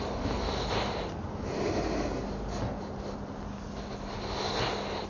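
A man breathing with exertion while doing chair dips: three faint breaths, each about a second long.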